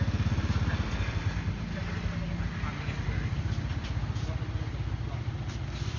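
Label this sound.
street traffic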